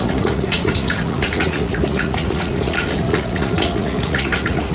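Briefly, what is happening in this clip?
Curry gravy simmering in a large aluminium pot over a gas burner: a steady hiss, with scattered light clicks and taps of a spoon and ladle.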